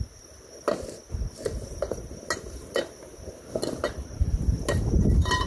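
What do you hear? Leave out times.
Kayak gear being packed into a backpack-style carry bag: scattered light clicks and clinks of hard parts knocking together, with rustling and a low rumble of wind on the microphone.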